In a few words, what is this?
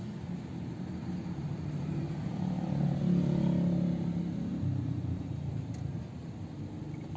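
truck engine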